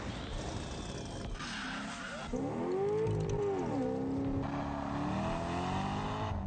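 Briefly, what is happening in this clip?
A car engine revving hard, its pitch rising and falling, with tyre squeal as the car does burnouts and donuts in a cloud of tyre smoke. The sound changes abruptly several times, as short clips are cut together.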